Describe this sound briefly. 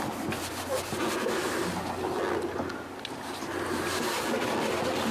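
A paper towel rubbing and wiping over fiberglass and a metal base plate, cleaning it with isopropyl alcohol, along with hand and bottle handling noises.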